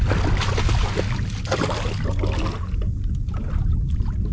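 Water splashing at the side of a flats skiff where a fish is being handled in the water, over a steady low wind rumble on the microphone. The splashing thins out after about three seconds.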